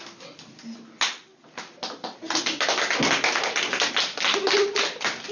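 Applause from a small group of people, starting about two and a half seconds in, with one sharp tap-like clap about a second in.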